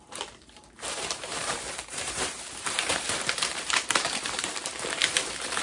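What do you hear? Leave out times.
Plastic snack packaging crinkling and rustling as the packages are handled.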